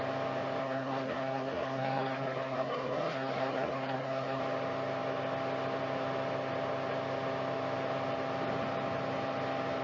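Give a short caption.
Hitachi Kiesel KMC520 high-reach demolition excavator running steadily, its engine and hydraulics giving a constant drone.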